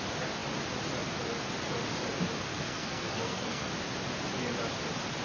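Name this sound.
recording hiss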